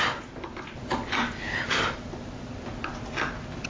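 Bench chisel pushed by hand, paring wood: a few soft, short scraping cuts with small clicks, cleaning the walls of a chopped mortise back to the layout lines.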